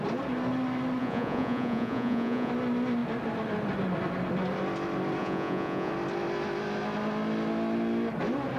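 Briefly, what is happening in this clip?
Rally car engine heard from inside the cockpit, pulling hard up through the gears. The revs climb.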